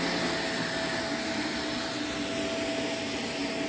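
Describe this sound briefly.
Shark upright vacuum cleaner running steadily on a shag rug, with an even whine and a lower hum that comes and goes as it is pushed over the pile.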